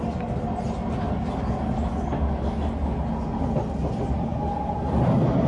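Cabin running noise of a Kawasaki C151 metro train on the move: a steady rumble of wheels on rail with a faint clickety-clack and a few steady tones above it. The rumble swells louder near the end.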